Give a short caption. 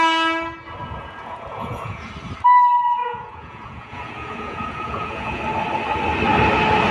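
An Indian Railways electric locomotive sounds its horn.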